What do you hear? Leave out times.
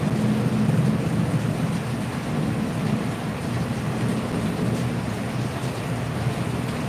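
Steady rushing noise with a low rumble underneath, even throughout, with no distinct events.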